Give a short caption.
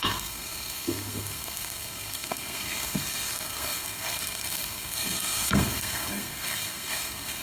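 Mashed potatoes with cumin, nigella seeds and chilli flakes frying in oil in a non-stick pan.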